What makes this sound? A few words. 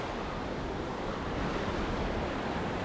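ocean surf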